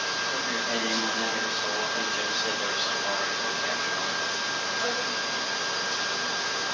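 Steady hiss of background noise with a thin, steady high whine above it.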